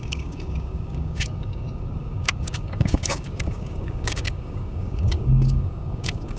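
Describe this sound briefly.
Scattered clicks, taps and scrapes of wooden handle scales, a glue stick and clamps being handled on a workbench as the scales are glued onto the tool's tang.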